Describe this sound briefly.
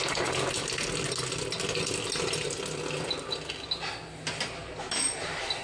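A 14 mm spanner clicking and scraping on the brass nut of a wall-mounted kitchen tap as it is loosened.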